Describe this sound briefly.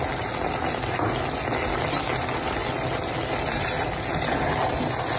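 Green beans and potatoes sizzling in a nonstick pan as they are stirred with tongs to work in tomato paste, with a few sharp clicks of the tongs against the pan.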